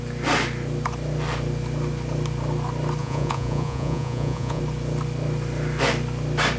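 Steady low hum with a few faint clicks, one about half a second in and two around six seconds in.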